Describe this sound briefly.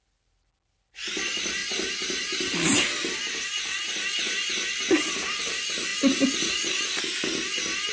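Small electric motor of a battery-powered Catch Me Kitty toy mouse whirring with a wavering high whine.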